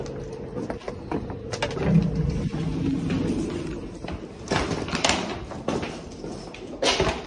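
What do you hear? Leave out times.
Commuter train running.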